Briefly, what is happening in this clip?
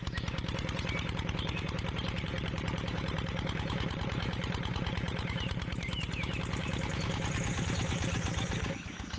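Small stationary diesel engine running with a rapid, even putt-putt.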